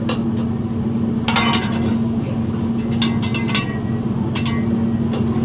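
Metal utensils clinking and clattering on a teppanyaki griddle at irregular intervals, over a steady low hum.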